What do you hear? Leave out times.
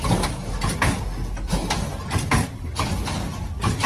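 Lowrider hydraulic suspensions hopping.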